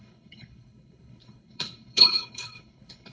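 Kitchenware clinking: two sharp clinks with a brief ring about one and a half seconds in, the second the loudest, followed by a few light ticks.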